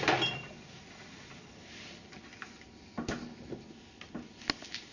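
Hotel minibar cabinet and fridge doors being handled. A short clatter comes at the start, then a few sharp knocks and clicks as the wooden cabinet door is pushed shut, about three seconds in and again near the end.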